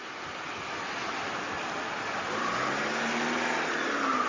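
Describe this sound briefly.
A hatchback car pulling away and driving off through a slalom course of cones.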